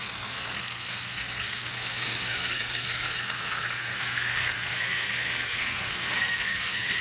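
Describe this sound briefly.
Battery-powered TrackMaster toy train running on its track, its small electric motor and plastic gears whirring steadily with a faint low hum underneath.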